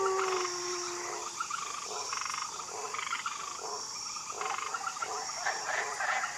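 The end of a grey wolf's howl, sliding down in pitch and dying away in the first second and a half. After it come repeated trains of short rasping, croaking calls over a steady high hiss.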